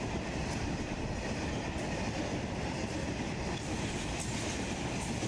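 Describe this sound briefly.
A freight train of BTPN bogie tank wagons rolling past at speed, its wheels clattering over the rail joints in a steady, loud rumble with scattered sharp clicks.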